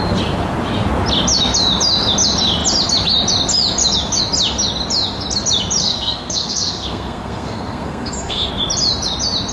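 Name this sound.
bird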